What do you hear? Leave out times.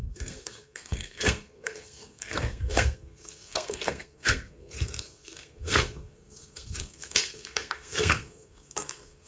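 Slime being squeezed and poked by hand, making irregular sticky clicks and pops, with a few heavier squelches.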